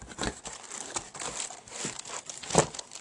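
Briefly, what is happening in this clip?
Cardboard box and paper packaging being handled as items are taken out: rustling and crinkling with scattered knocks.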